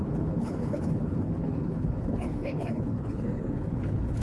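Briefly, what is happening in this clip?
Engine and road noise of a moving passenger vehicle heard from inside by an open window: a steady low rumble and drone with rushing air, holding an even level throughout.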